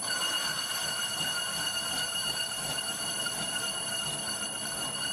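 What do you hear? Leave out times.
Century-old bench lathe, its motor run through a frequency drive, turning a cast iron brake disc while a carbide insert skims its face.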